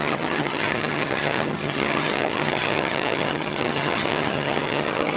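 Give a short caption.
Passenger cars of a train rolling past at close range, with a steady clatter of steel wheels over the rail joints.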